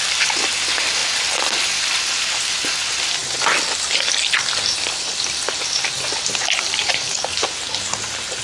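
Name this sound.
sizzling meat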